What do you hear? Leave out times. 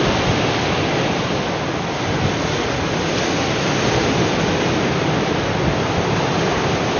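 Rough sea surf breaking and washing against a rocky shore, a continuous rush of waves. Wind gusts buffet the microphone.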